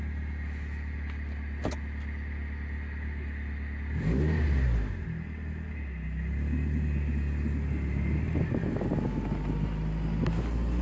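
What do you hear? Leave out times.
1981 Fiat 2000's twin-cam four-cylinder engine starting from cold and idling.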